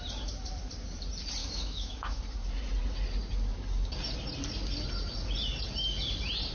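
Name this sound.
bird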